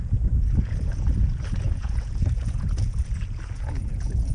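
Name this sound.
wind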